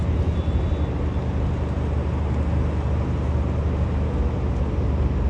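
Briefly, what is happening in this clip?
Steady low rumble of city road traffic mixed with the distant jet roar of an Airbus A350-1000 and its Rolls-Royce Trent XWB turbofans passing overhead.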